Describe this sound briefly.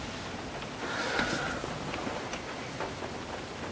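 A quiet stretch with a few faint scattered ticks.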